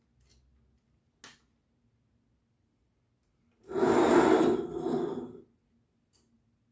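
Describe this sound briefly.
Lego Clone Turbo Tank model being handled.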